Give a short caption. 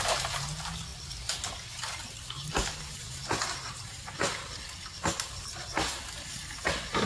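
Wood being chopped by hand with a blade.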